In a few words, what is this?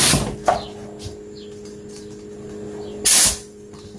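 spray gun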